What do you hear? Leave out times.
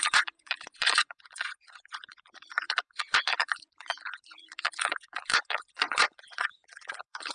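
Foam insulation being picked and pulled out from around the thermostat of an electric geyser tank: irregular crackling, scraping and sharp clicks.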